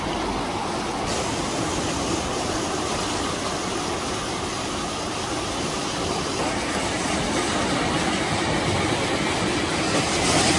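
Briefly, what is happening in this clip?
Sea surf.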